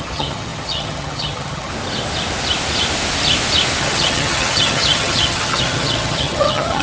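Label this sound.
chicken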